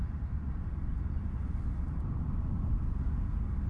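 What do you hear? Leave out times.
Steady low rumble of a car's engine and tyres on the road, heard from inside the cabin.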